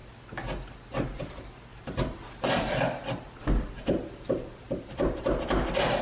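A sharp chisel scraping old paint off a wooden door panel in many short strokes, louder and quicker from about two and a half seconds in.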